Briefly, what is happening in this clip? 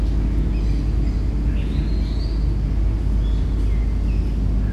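Outdoor ambience: a steady low rumble with scattered short, high chirps of birds.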